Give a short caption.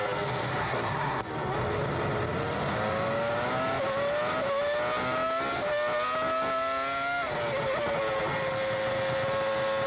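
Onboard sound of a 2004 Jordan Formula 1 car's Ford Cosworth V10 at racing speed, its pitch climbing through the gears on the straights and dropping away under braking for corners.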